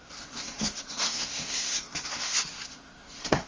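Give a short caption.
Foam packing blocks being pulled out of a cardboard box and handled: a string of scraping, rustling handling noises.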